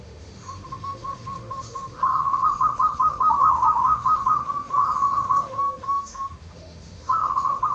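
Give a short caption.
Local zebra dove (perkutut) singing: short, clipped coos at irregular intervals.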